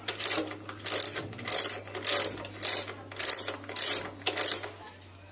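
Ratchet wrench clicking through about nine short strokes, roughly two a second, working a bolt.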